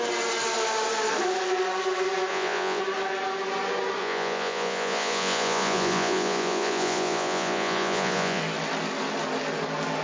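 Endurance race cars going by one after another, their engines loud and steady. Each engine note slides down in pitch as the car passes, and a new, higher note cuts in about a second in.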